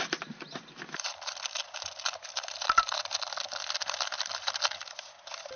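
Paper parcel wrapping being torn open and crumpled by hand, a dense run of crackling rustles and rips.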